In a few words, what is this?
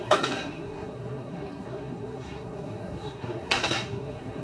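fork and can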